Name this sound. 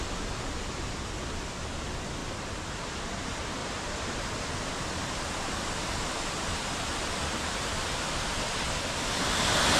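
waterfall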